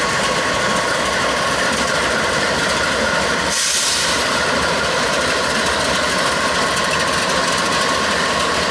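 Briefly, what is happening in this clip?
Diesel freight locomotives rolling slowly past, with a steady engine drone and a constant whine that grow slightly louder as they approach.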